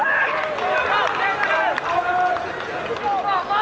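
Several voices shouting and calling over one another at an outdoor football match, from players and spectators close to the pitch, with no words standing out.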